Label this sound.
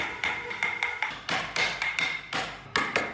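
chisel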